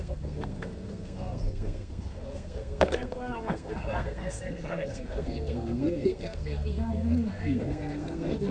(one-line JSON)
{"title": "alto, sport arena, boule play", "date": "2009-07-25 00:28:00", "description": "regional boule competition - single sounds of metal balls hitting a wooden panel, throws and voices\nsoundmap international: social ambiences/ listen to the people in & outdoor topographic field recordings", "latitude": "44.11", "longitude": "8.00", "altitude": "650", "timezone": "Europe/Berlin"}